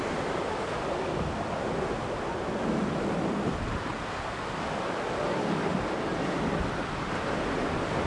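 Pacific surf washing onto a sandy beach among rocks: a steady rush of breaking waves and foam, swelling louder near the end as a larger wave comes in.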